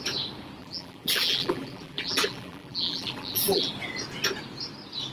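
A man breathing out hard in short bursts about once a second while doing kettlebell squat snatches, with small birds chirping faintly.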